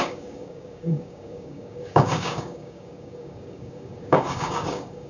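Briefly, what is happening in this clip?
Small knife cutting a log of bread dough into pieces on a worktop.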